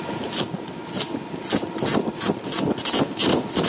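Repeated rasping scrapes of a hand tool worked over a part, about two to three strokes a second, coming closer together in the middle.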